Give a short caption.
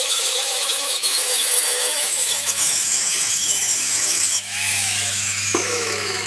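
Angle grinder with an abrasive disc grinding the rusty steel teeth of an old rake to sharpen them.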